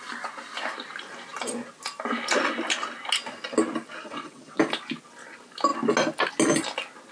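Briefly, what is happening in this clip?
Metal eating utensil clinking and scraping against a ceramic bowl, a string of irregular small taps and scrapes as food is stirred and picked up.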